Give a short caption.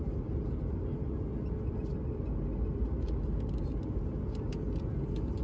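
Steady low rumble inside the cabin of a Boeing 737 MAX 9 taxiing after landing, with a few faint clicks and rattles.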